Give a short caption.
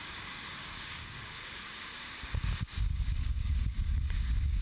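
Wind rushing over the microphone of a bike-mounted camera during a road bike descent, a steady hiss of moving air.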